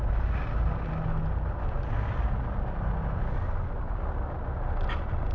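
Bus engine running with a steady low rumble and road noise, heard from inside the upper deck of a slowly moving bus.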